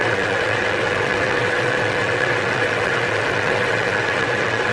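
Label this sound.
lathe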